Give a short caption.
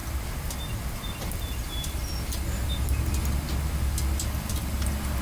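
Small wood-burning backpacking stoves burning kiln-dried wood fuel, crackling with irregular sharp pops and ticks over a steady low rumble.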